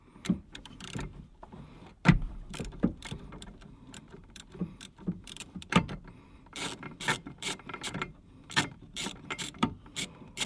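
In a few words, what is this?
ratchet wrench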